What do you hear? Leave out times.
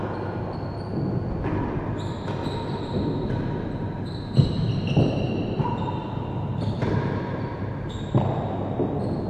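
A real tennis rally: the solid ball knocked by racquets and bouncing off the court's floor and walls, a string of sharp irregular knocks that ring on in the large hall.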